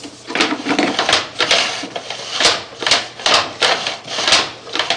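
Sewer inspection camera's push cable being worked back and forth, making sharp, irregular clacks and knocks about two a second, some with a short metallic ring. The camera head is stuck at a point in the line where it will not advance.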